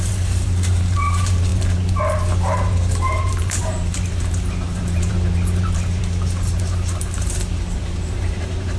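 A dog moving about, with a few light clicks and several brief high squeaky whines around the middle, over a steady low hum.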